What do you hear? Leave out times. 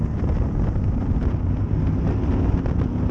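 Modified race car's V8 engine at racing speed, heard from the car's roof, with wind buffeting the microphone.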